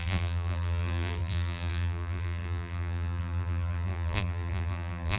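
Chevrolet Express van's engine idling steadily, heard from inside the cabin as a low hum, with two sharp clicks about a second apart near the end.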